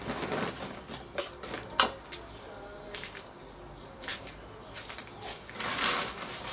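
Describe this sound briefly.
Blue plastic tarpaulin rustling and crinkling in irregular bursts as it is pulled open and spread out by hand.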